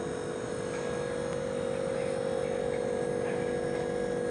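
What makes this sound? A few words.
hum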